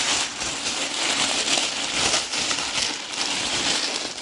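Thin white paper crinkling and rustling without a break as a husky puppy paws and mouths at it.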